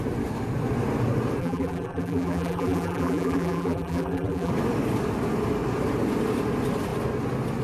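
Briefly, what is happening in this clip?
Steady drone of a heavy vehicle's engine and tyre noise, heard from inside the driver's cab while cruising.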